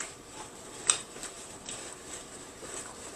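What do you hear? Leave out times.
Close-miked chewing of fried food, with a few sharp wet mouth clicks and crunches.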